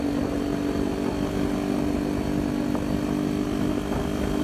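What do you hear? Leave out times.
Yezdi motorcycle engine running at a steady cruise, with wind and road noise over the microphone.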